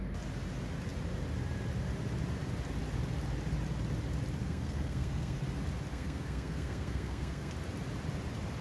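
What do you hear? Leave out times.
Heavy monsoon rain falling on a flooded street while traffic passes: the hum of auto-rickshaw and motorcycle engines and tyres swishing through standing water under a steady rain hiss.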